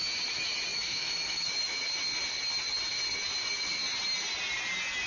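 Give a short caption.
High turbine whine over a steady rushing hiss. Its two tones hold steady.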